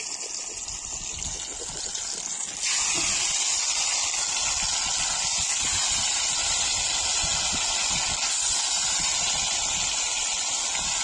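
Masala-coated chicken pieces deep-frying in hot oil in a kadai, a steady sizzle that jumps louder about two and a half seconds in and surges a few more times.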